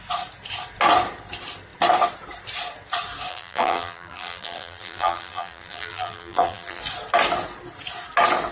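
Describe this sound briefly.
Wooden spatula stirring thin vermicelli frying in ghee in an aluminium karahi: irregular knocks and scrapes of the spatula against the pan, over a faint sizzle.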